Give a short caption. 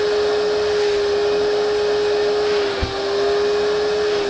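Vacuum cleaner running steadily with a constant motor whine.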